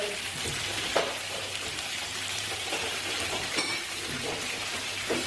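Slices of fish frying in shallow oil in a nonstick pan, a steady sizzle with a few sharp pops.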